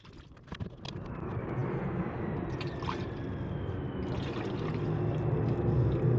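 Navy F/A-18 Hornet jet flying overhead, its rumble growing steadily louder, with a faint high tone in it that slowly falls in pitch. At first, coolant trickles and drips through a funnel.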